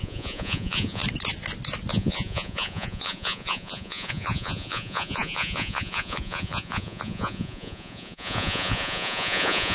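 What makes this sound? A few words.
deep frying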